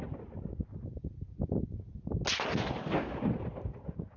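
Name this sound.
rifle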